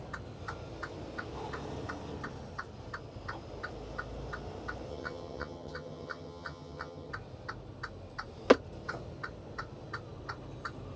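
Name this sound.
turn signal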